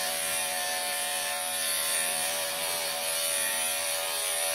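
Electric pet clippers buzzing steadily as they clip through a Persian cat's long coat.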